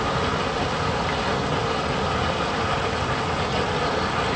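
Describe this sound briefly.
Steady drone of a swimming-pool filter pump running, with water circulating to drive a suction pool cleaner.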